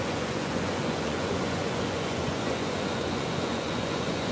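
A waterfall: a tremendous, steady rush of falling water, even and unbroken.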